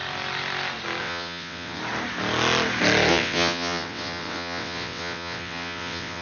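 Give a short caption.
Car engine held at high revs during a burnout, with the tyres spinning and its pitch rising and falling.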